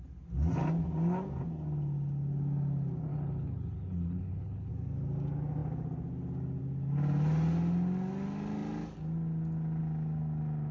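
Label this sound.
car engine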